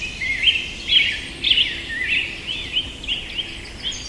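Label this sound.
birds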